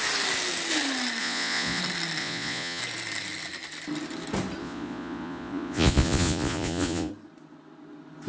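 An angle grinder with a cut-off disc stops cutting and spins down, its pitch falling over about four seconds. Then a MIG welder's arc crackles in two bursts, one about five and a half seconds in lasting about a second and a half and another near the end, over a steady hum.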